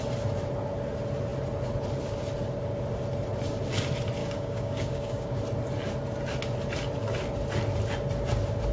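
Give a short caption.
Gloved hands folding and pressing soft pastry dough over a diced-apple filling: scattered light rustles and soft taps over a steady background hum.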